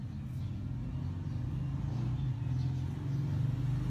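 Low, steady engine rumble, like a motor vehicle running, growing slightly louder toward the end.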